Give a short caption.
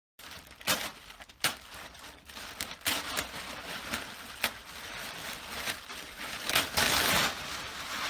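Silver foil shrink-wrap on a machine being torn and crumpled by hand.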